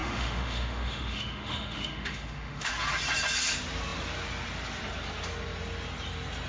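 A motor vehicle engine running steadily with a low hum, with a brief hissing rush about two and a half to three and a half seconds in.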